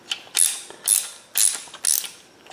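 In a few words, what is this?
ratchet wrench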